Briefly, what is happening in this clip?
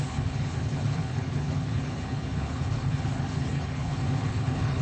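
A steady low motor hum.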